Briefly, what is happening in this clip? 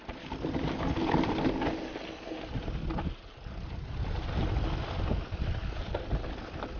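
Canyon Spectral AL 6.0 full-suspension mountain bike descending a rocky, dusty trail: tyres rolling and crunching over loose rocks and gravel, with the bike rattling and clattering over the bumps.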